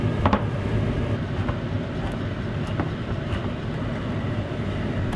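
Ground meat frying in a stainless steel pot: a steady sizzle, with a few light knocks of a wooden spatula against the pot.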